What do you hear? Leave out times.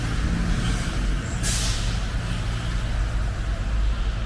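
Steady low rumble of a motor vehicle's engine running close by.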